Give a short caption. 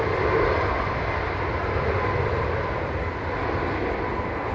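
Steady jet engine noise from a Boeing 787-8 airliner's Rolls-Royce Trent 1000 engines on landing approach: an even rush of noise with faint steady whine tones.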